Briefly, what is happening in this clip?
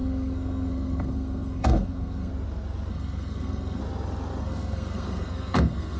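Ford Fiesta 1.0 EcoBoost three-cylinder engine idling steadily.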